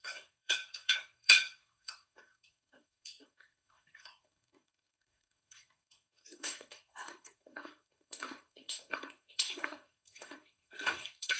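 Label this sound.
cutlery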